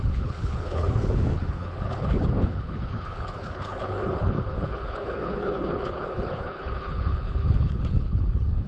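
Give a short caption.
Wind buffeting the microphone on a moving Lime electric scooter, with a low rumble from the ride and a steady whine that fits the scooter's motor.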